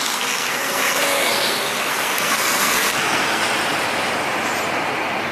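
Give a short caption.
Open-air ambience by a lake: a steady rush of wind and water noise.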